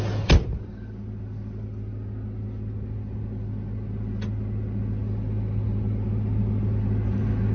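New Holland CR9070 combine harvester running steadily, heard from inside its cab as a low, even hum. A single sharp clunk about half a second in.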